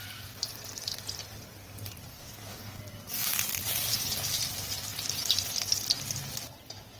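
Hot oil sizzling and crackling as battered paneer pakoras deep-fry in a wok. The crackle grows louder and denser about three and a half seconds in and falls back near the end.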